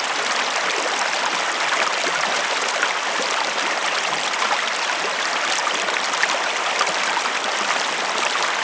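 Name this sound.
birds and stream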